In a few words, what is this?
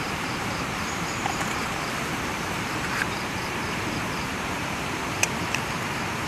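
spoon and bowl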